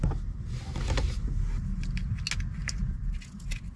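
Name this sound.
packaging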